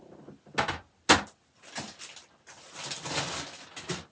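Handling noise from hard plastic graded-comic slabs being put down and picked up. There are two sharp clacks about a second in, then about a second of rustling and sliding, then a few lighter clicks near the end.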